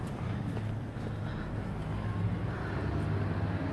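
Steady low hum of a running vehicle engine, with general street noise around it.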